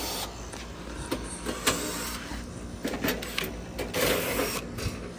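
Small cordless driver whirring in short bursts as it backs the screws out of an air-conditioning condenser's access panel, with clicks of handling over a steady low hum.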